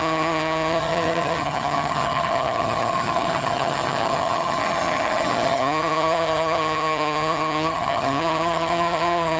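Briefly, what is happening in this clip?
Tuned 70cc two-stroke engine of a Puch Maxi racing moped running at high revs under load, heard from onboard. Its note sways through the corners.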